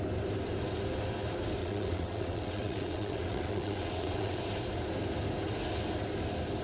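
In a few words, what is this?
power tool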